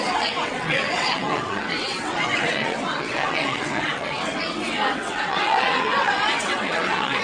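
Crowd chatter: many people talking at once in a crowded room, their overlapping conversations blending into a steady babble.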